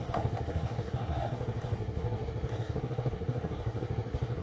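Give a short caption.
Motor scooter engine idling steadily.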